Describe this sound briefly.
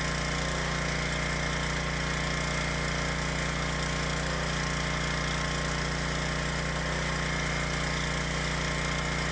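Stick-welding arc crackling and sputtering steadily as a cellulose 6010/8010 electrode burns, run on a Hobart Stickmate welder. Under it, a portable generator's engine runs steadily.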